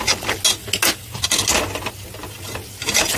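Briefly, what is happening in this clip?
A spoon stirring and scraping masala paste as it fries in a kadhai, in a run of short rasping strokes.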